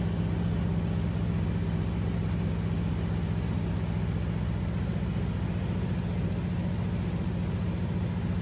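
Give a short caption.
Single-engine floatplane's engine and propeller droning steadily on the approach to a water landing, heard from inside the cockpit.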